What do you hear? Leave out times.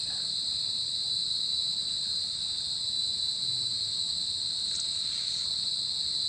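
A steady, high-pitched chorus of forest insects.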